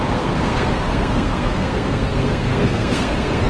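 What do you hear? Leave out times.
Manhattan street traffic heard while driving: a steady, loud rumble of engines and tyres on the road.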